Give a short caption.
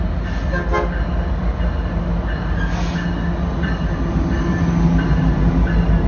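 Canadian National diesel freight train with tank cars approaching and passing close by.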